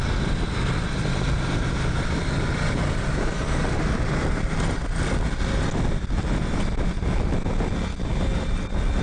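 Ducati Diavel 1260's Testastretta L-twin engine running steadily under way, heard from the rider's seat together with road and wind noise.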